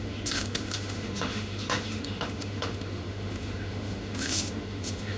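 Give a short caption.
A metal spoon tapping and scraping on aluminium foil as it spreads and presses raw ground-pork embutido mixture flat, giving a string of irregular clicks and short scrapes.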